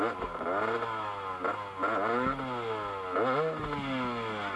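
Two-stroke KTM EXC 250 dirt-bike engine revved in about three bursts, the pitch rising and falling back each time.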